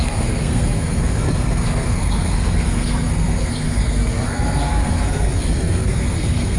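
Steady low rumble of outdoor ambience, with one animal call lasting about a second, about four and a half seconds in, and faint high chirps throughout.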